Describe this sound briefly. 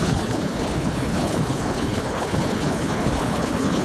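Ocean surf breaking steadily on a rocky shore, with seawater washing and fizzing through a narrow sandstone channel.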